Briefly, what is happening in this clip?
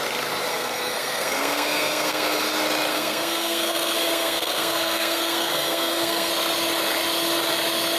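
Sunbeam Mixmaster electric hand mixer running steadily, its beaters whipping thick gram-flour batter in a glass bowl to make it light and airy.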